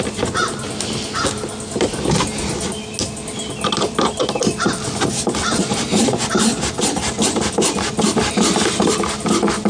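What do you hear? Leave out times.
Hand screwdriver driving the mounting screws of a plastic LP gas/CO detector into a wooden cabinet panel: irregular clicks, knocks and scrapes from the screws, the tool and the detector's housing.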